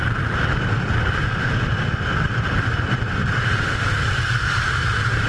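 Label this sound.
wind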